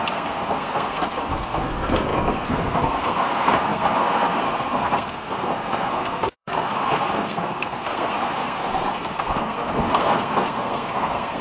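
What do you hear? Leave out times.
Heavy rain pouring down onto a wet street.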